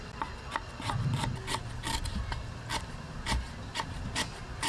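Large kitchen knife slicing a lemongrass stalk into thin rings on a wooden chopping board: a steady run of crisp cuts ending in knocks on the wood, about three a second.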